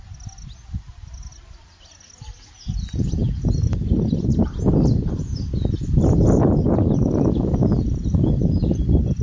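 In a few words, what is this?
rooster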